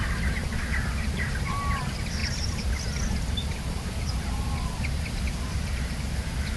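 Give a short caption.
A flock of common cranes calling at a distance: scattered short calls.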